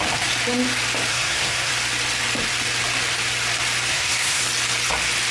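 Chicken breasts sizzling steadily as they brown in nonstick frying pans. Short clicks come about two and a half seconds in and, louder, about five seconds in, as metal tongs turn a piece in the pan.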